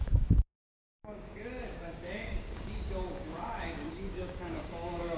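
A loud low rumble that cuts off abruptly about half a second in; after a short silence, a faint voice talking far off in an echoing covered arena.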